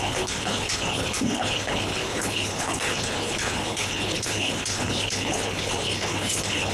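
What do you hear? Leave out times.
Battery-powered rolling ball toy running across a ceramic tile floor.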